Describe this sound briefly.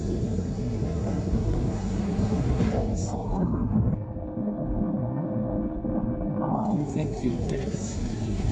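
Strong wind buffeting the microphone in a steady low rumble on a rocky seashore.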